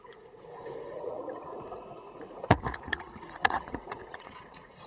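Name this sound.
scuba bubbles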